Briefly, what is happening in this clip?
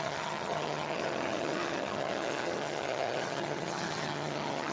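Pickup truck engine driving hard through a mud pit.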